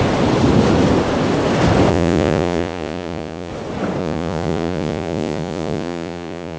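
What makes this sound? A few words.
rushing noise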